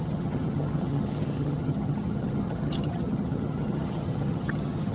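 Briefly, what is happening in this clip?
Steady low drone and rush on board a Dufour sailboat under way, with wind on the microphone and water along the hull, and a few faint ticks.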